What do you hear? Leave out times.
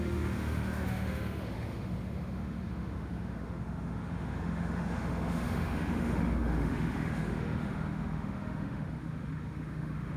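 A steady low engine hum, with a hiss above it that rises and falls.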